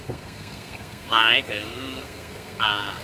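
A man speaking Thai in two short phrases with pauses between them, over a steady low rumble of background noise.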